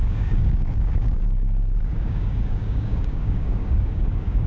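A moving car heard from inside the cabin: a loud, steady low rumble of engine and tyre noise.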